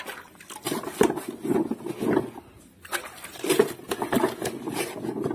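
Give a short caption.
Water splashing and sloshing as a hand scrubs in the muddy water filling a plastic toy truck's bed, with irregular knocks and rubbing on the plastic.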